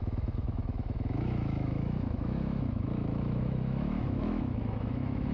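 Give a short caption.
Dirt bike engine running under load as it is ridden along a rough track, its revs rising and falling constantly with the throttle.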